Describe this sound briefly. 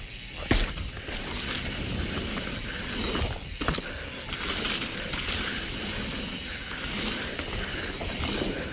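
Mountain bike riding over a dirt pump track: tyres rolling on dirt and dry leaves, the rear hub's freewheel ratcheting while coasting, and steady rushing noise on the camera, with a few sharp knocks as the bike lands over the rollers.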